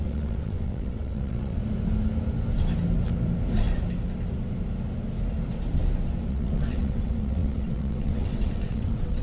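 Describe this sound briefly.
Inside a moving bus.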